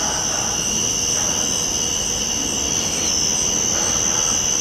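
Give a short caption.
Steady high-pitched chorus of crickets and other night insects, holding two pitches without a break.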